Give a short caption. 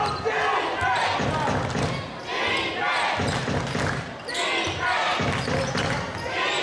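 A basketball bouncing repeatedly on a hardwood gym floor during play, with players' and spectators' voices calling out and echoing in the hall.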